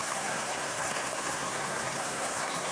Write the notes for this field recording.
a snappy stream flowing towards the lake at the Buki nature reserve (roland r-07)